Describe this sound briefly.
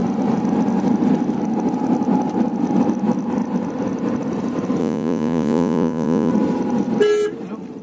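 Cabin noise inside a moving Tata Nano, heard from the back seat: its rear-mounted two-cylinder engine and road noise run steadily.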